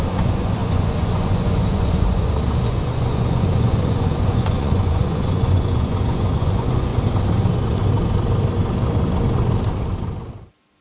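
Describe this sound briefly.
Piper Cherokee 180's four-cylinder Lycoming engine and propeller running steadily, heard inside the cabin with a hiss of air and rolling noise over the engine's low drone.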